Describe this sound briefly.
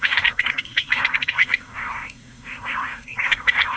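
Quail calling: bursts of short, quick notes repeated over and over with brief gaps between them. A steady low hum runs beneath.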